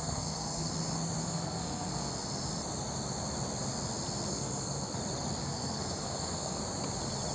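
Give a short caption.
Night insects such as crickets singing.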